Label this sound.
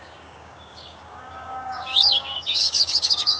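rooster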